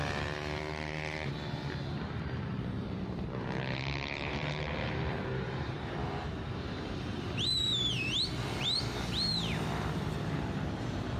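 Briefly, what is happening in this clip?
Several pit bike engines racing round a circuit, their pitch rising and falling as the bikes accelerate, change gear and pass.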